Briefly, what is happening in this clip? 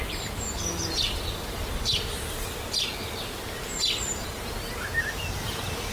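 Small birds chirping and calling.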